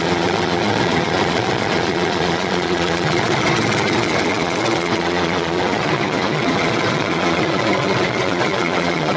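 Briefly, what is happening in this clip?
A heavy engine running steadily at an even speed, a continuous drone that does not change.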